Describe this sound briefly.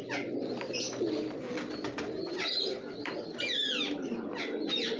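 A flock of domestic pigeons cooing in a constant low murmur, with wings flapping now and then.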